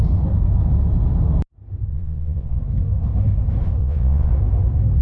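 Steady low rumble of an Indian Rajdhani express train, cut off abruptly for a moment about one and a half seconds in and then fading back in.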